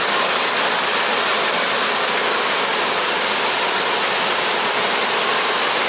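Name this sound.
combine harvester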